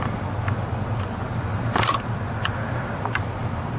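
Handheld camera handling noise over a faint steady low hum: a short cluster of sharp clicks about two seconds in, then a few fainter single clicks.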